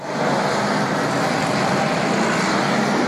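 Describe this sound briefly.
Race cars running at speed on the track, their engines making a loud, continuous din.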